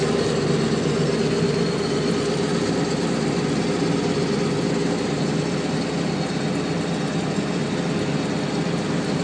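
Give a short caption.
New Holland T6050 tractor engine running steadily while pulling a trailed sprayer across the field, heard from inside the cab as an even hum.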